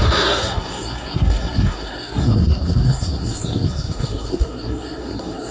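Insects trilling steadily, with short repeated high chirps, under irregular low rumbles on the microphone.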